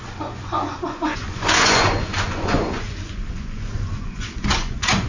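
Curtains being pulled back along their rail, with a short, loud rush of scraping noise about one and a half seconds in. Near the end come a few clicks and knocks as a glass-paned wooden balcony door is unlatched and opened.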